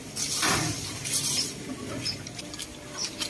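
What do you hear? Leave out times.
A baby macaque's faint high squeaks, with leaves and branches rustling as it climbs and hangs from a branch. A few sharp clicks stand out.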